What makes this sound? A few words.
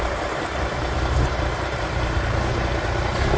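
truck engine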